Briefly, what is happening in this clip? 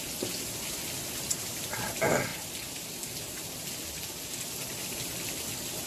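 Steady patter of water falling from a pavilion roof like rain, from water deliberately run onto the roof to imitate rainfall.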